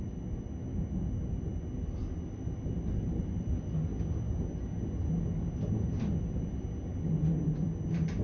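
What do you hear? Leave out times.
Cab noise of a Škoda RegioPanter electric multiple unit rolling slowly through station trackwork.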